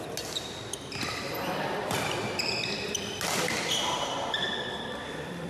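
Badminton rally: sharp cracks of rackets striking the shuttlecock, several times, mixed with short high squeaks of shoes on the court floor.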